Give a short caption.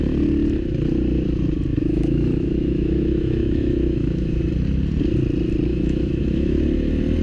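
Husqvarna four-stroke enduro dirt bike engine pulling steadily on a rough trail, its pitch rising and falling a little with the throttle.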